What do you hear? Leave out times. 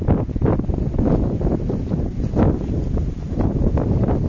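Wind buffeting the microphone outdoors: loud, low rumbling noise that swells and falls in gusts.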